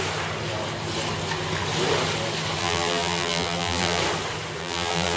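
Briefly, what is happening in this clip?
Small waves washing on the beach with wind on the microphone, over a steady low hum.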